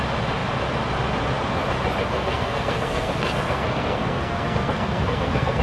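JR Kyushu 813 series electric train running away down the line: steady wheel-on-rail noise with a few faint clicks.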